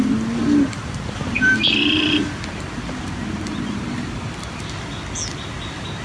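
Birds calling: soft low coo-like calls repeat through the first few seconds, with a short bright chirp about two seconds in.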